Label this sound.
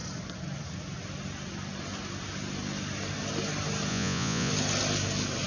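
vehicle engine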